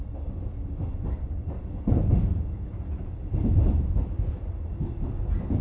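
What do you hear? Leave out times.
Electric commuter train running along the track, heard from inside the driver's cab: a steady low rumble of wheels and running gear, with irregular clacks as the wheels pass over rail joints.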